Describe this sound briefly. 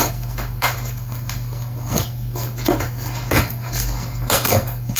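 Knife cutting through packing tape on a cardboard box: scattered scratches, clicks and short rips.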